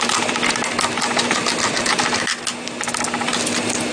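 Small precision screwdriver turning tiny screws out of the plastic base of a Sony Mavica MVC-FD83 camera: a run of fast, irregular light clicks, with a short lull about two and a half seconds in before more clicks as the camera is handled.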